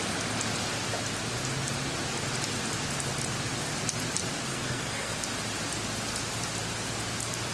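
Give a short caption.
Steady rain falling on a wet concrete driveway and puddles, with scattered drops ticking close by.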